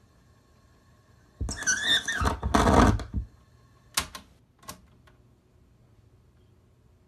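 Cassette deck and tape being handled: a loud clattering rattle lasting about two seconds, then a few sharp separate clicks.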